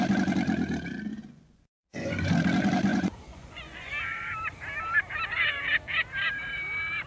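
Animal calls: a low, wavering call in the first second and a half, picked up again briefly after a short gap. Then many short, high calls follow one another in quick succession.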